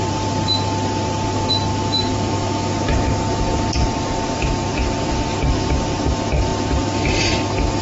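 A spoon clicking and tapping against a glass bowl as chunks of chocolate are stirred while melting over a water bath, irregular light clicks a couple of times a second starting about three seconds in. A steady low hum runs underneath.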